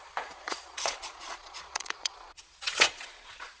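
Scattered light clicks, taps and rustles of handling, with a faint steady low hum underneath.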